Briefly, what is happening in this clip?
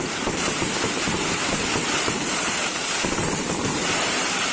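Aerial fireworks display: a dense, rapid barrage of shell bursts and crackling.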